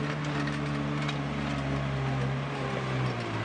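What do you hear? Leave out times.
Compact farm loader's engine running steadily as the machine drives across the yard.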